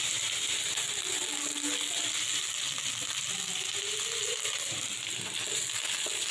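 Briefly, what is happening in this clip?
Oil sizzling in a frying pan as cooked basmati rice is added onto a layer of fried carrots, beans and capsicum, with scattered sharp clicks of a utensil against the pan.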